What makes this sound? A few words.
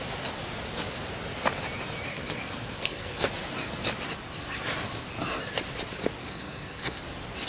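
digging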